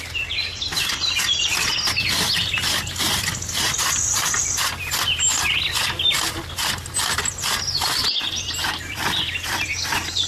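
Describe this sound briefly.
Birds chirping throughout.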